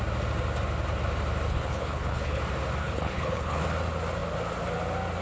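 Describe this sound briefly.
Heavy diesel engine of earthmoving machinery running, its speed stepping up and down several times.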